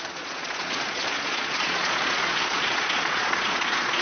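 A large church congregation applauding: dense, steady clapping that swells over the first second.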